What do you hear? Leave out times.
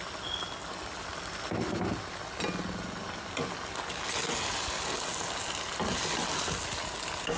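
Chicken strips, tomato and onion simmering in a pan with a steady sizzle.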